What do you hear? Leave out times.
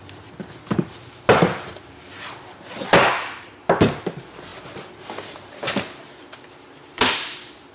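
Long cardboard boxes of tint film and a film roll being handled on a work table: irregular knocks, bumps and short sliding scrapes as they are lifted, set down and shifted.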